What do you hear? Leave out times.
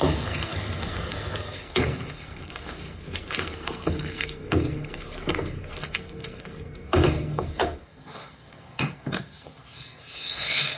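A pot of fava bean broth bubbling steadily on a gas stove.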